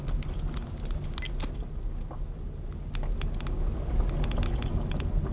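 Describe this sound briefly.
Stock 2012 Mazda 3 driving fast on gravel, heard from inside the cabin: steady engine and tyre rumble with many sharp clicks and rattles from the loose gravel.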